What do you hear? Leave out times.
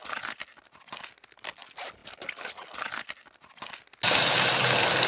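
Food frying in hot oil.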